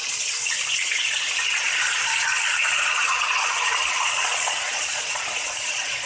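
Turmeric, green chilli and ginger paste frying in hot rice oil in a kadhai: a steady sizzling hiss that slowly dies down.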